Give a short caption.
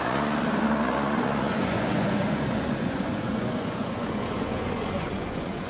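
Vintage double-decker bus's diesel engine running as it pulls past and drives off down the road.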